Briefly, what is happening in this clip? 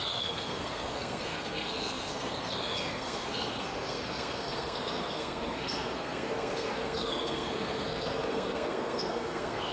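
Outdoor ambience at a treetop nest.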